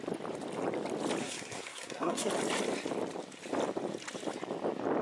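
Wind gusting across the microphone over choppy water lapping against the side of a boat, a loud rushing noise that swells and eases every second or so.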